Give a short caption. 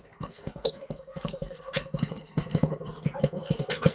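Vintage stationary engines running, with a clatter of sharp irregular knocks from their firing and the belt-driven pumps they work.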